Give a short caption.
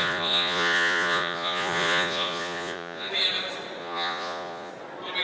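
Horse whinnying loudly several times.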